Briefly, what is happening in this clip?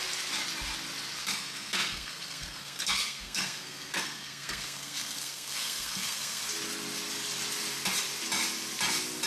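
Tomatoes, green peppers and onions sizzling in a stainless steel frying pan while being stirred.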